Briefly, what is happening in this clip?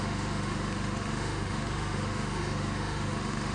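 Cement mixer's small gasoline engine running steadily on almost full choke, a sign that the carburetor still has a fault.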